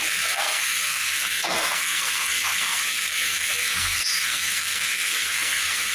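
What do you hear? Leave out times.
Water boiling in a shallow pan around a block of instant noodles: a faint steady hiss with scattered small pops.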